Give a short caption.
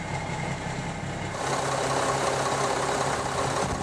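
2004 Mack Granite roll-off truck's 335 hp Mack diesel engine idling steadily.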